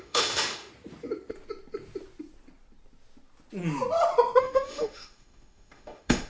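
People laughing and giggling, with breathy gasps at the start and then short, repeated laughing sounds. A sharp click near the end.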